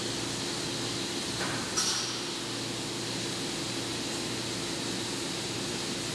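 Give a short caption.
CNC vertical milling machine center-drilling the center of a breech plug: a steady spindle and motor hum under an even hiss of coolant spray.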